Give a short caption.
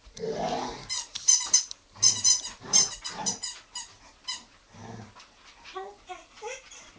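Rottweiler puppy growling in bursts during a frenzied play session.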